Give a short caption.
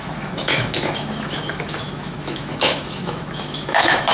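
Lace bobbins clicking against each other as bobbin lace is worked on a lace pillow.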